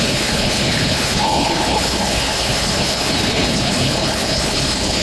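Two-colour roll-to-roll stack-type flexographic printing press running, its kraft paper web feeding over the rollers: a steady mechanical noise.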